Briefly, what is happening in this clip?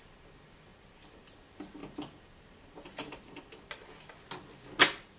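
Spatula scraping dough off a stand mixer's beater, with scattered sharp taps and knocks of spatula and beater against the stainless steel bowl.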